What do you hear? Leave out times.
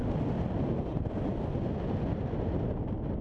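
Heavy, steady wind buffeting the microphone of a camera mounted on the outside of a slowly moving car, a low rumble with no distinct events.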